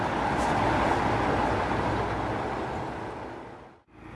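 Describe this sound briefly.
Heavy truck engine running steadily during a cable tow of a semi-truck stuck in a ditch.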